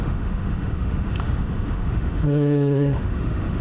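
Honda VTR250's V-twin engine running steadily on the move in traffic, heard through a helmet-mounted microphone with a heavy, even rumble of road and wind noise. A brief held tone cuts in about two and a half seconds in.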